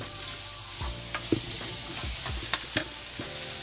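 Cubed chicken with diced carrots, celery and onion sizzling in a skillet, with a spoon scraping and knocking against the pan a few times as it is stirred.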